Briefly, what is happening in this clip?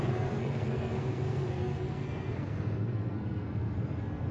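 A pack of dirt-track modified race cars' V8 engines running at race speed around the oval.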